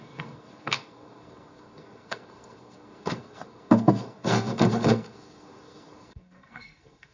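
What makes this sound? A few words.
scratching board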